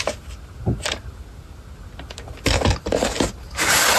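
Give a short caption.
Cardboard VHS sleeve being handled and turned over in the hand.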